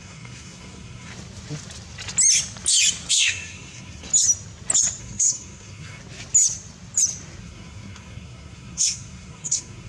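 Baby macaque screaming in distress after being attacked by another monkey: about ten short, shrill, high-pitched screams in irregular groups, starting about two seconds in.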